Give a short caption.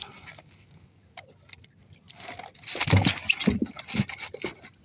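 Handling noises on a small fishing boat.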